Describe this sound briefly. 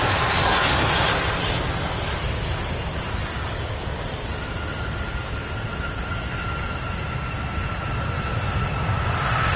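Airbus A320 jet engines on landing.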